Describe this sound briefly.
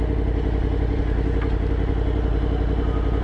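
Yamaha MT-10's crossplane inline-four running steadily through an Akrapovic exhaust at an even, unchanging pitch.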